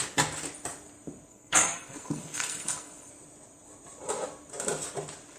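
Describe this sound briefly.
Irregular knocks, clinks and rustles of tools and parts being handled at a workbench.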